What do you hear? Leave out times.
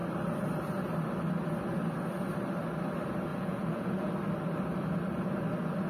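KitchenAid Design 1.5-litre electric kettle heating a litre of water: a steady rushing hiss from the heating water, not yet at the boil.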